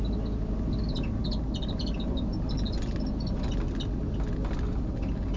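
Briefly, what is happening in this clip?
Engine and road rumble heard from inside a moving road vehicle, the engine note rising and falling as it speeds up and slows in traffic.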